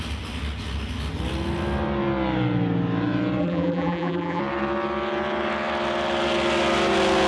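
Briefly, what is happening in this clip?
A drag boat's 1,164-horsepower racing engine, running hard at high revs.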